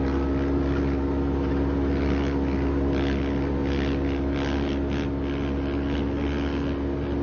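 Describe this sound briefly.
Side-by-side off-road vehicle's engine running at a steady speed, heard from inside the cab while driving over sand dunes.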